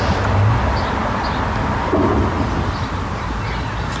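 Outdoor riverbank ambience: low wind rumble on the microphone, easing after the first second, with a few faint bird chirps and a soft knock about two seconds in.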